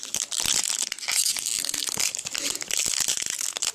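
A Magic: The Gathering booster pack's foil wrapper being torn open and crinkled in the hands: dense, continuous crackling with many sharp little crackles.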